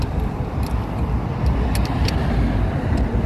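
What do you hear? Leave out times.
Wind buffeting the microphone, a steady low rumble, with scattered light clicks and rattles as the landing net's handle and frame are handled.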